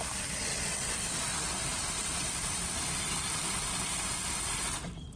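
Kitchen tap water running hard onto Chinese kale leaves in a stainless-steel bowl in the sink. It stops abruptly about four and a half seconds in, leaving trickling and the slosh of a hand moving through the water.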